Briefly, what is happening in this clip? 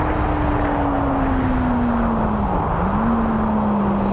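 A 600cc inline-four sport bike engine running hard at speed over heavy wind noise. Its note climbs and falls slowly with throttle, with a few small steps in pitch.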